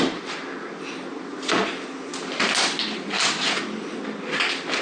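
Spatula cutting through a baked French toast casserole's crisp top: a series of about six sharp crunches and scrapes, the loudest a little under two seconds in.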